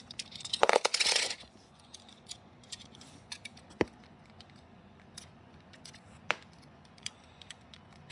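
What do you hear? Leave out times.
Handling noise from a small die-cast toy car: scattered clicks, taps and light scrapes as it is turned in the fingers and set down among other toy cars.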